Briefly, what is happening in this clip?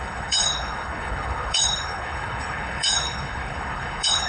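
A hammer tapping steel.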